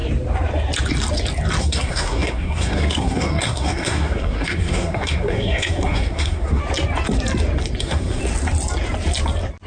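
A person chewing and crunching fried food with her mouth close to the microphone: irregular crisp clicks and small wet mouth sounds. The sound briefly drops out near the end.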